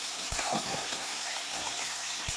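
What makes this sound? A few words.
frying food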